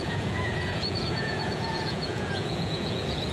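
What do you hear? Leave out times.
Steady wash of breaking ocean surf.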